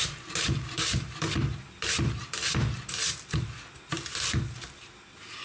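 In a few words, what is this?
knife chopping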